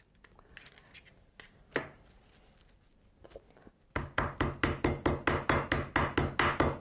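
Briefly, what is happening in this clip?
Wooden meat mallet pounding a thin slice of beef through plastic wrap on a wooden cutting board.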